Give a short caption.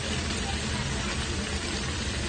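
Sliced onions deep-frying in a kadai of hot oil over a high flame: a steady sizzle with no let-up. The onions are still pale, early in the frying.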